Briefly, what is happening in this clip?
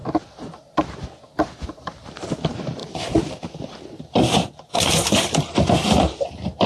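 Scattered knocks, thumps and clatter of handling inside a fishing boat.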